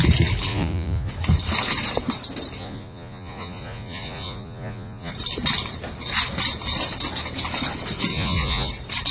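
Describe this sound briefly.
A small wet dog scrambling and running about on carpet and couch after a bath: fast, irregular patter and scuffling of paws with quick clicks and rustles.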